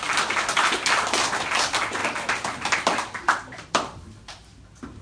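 A class of students applauding: dense clapping for about four seconds that thins out to a few last claps near the end.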